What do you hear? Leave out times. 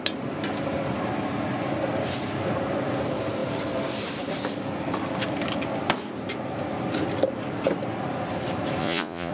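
Chef's knife chopping on a plastic cutting board: irregular sharp taps, some in quick runs, over steady background noise.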